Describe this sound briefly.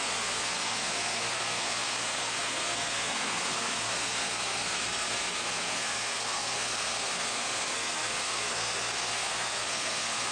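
Rice milling machine running.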